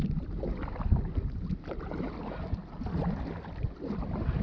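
Water sloshing and splashing against a kayak, with wind rumbling on the microphone.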